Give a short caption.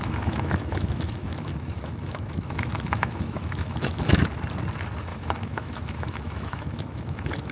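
Riding noise from a bicycle: a steady rush of wind and rolling tyres, broken by frequent short clicks and knocks.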